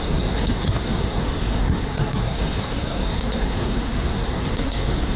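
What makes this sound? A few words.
computer clicks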